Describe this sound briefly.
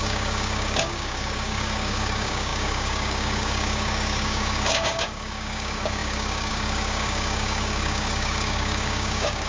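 Kubota M6060 tractor's diesel engine running steadily while the grapple's repaired hydraulic cylinder is worked, closing the grapple jaw.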